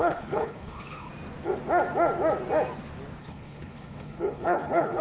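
A small dog yapping in three quick runs of four or five short barks, spaced about two seconds apart.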